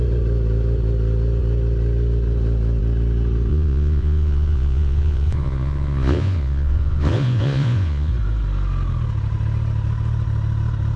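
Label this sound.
motorcycle engine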